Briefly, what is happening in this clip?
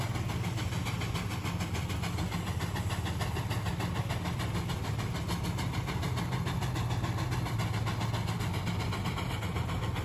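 An engine running steadily at an even speed, with a fast, dense firing rhythm.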